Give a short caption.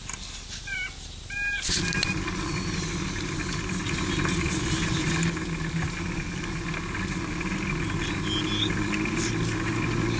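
Riding noise from a bike-mounted camera rolling along a paved road: wind on the microphone and tyres running on the pavement in a steady rumble.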